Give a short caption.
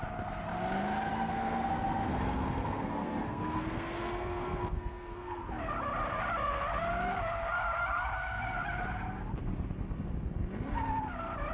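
Drift car driven hard.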